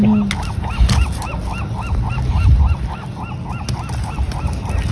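Rapid run of short honking calls, about four or five a second, over wind rumbling on the microphone.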